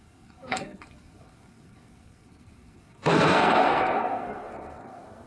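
A single gunshot fired elsewhere on the range, a sharp crack about three seconds in that rings out and fades over about two seconds. Before it, a light click as a cartridge is pressed into a 9mm magazine.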